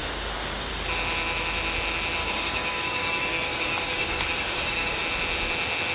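Steady hiss, joined about half a second in by a steady electric whine made of several held tones: the nest camera's pan-tilt motor driving the camera round.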